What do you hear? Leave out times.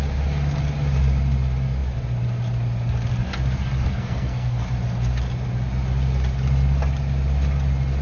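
A four-wheel-drive vehicle's engine running steadily at low speed, heard from inside the cab as it labours up a rough, bumpy dirt track, with occasional faint knocks and rattles from the bouncing vehicle.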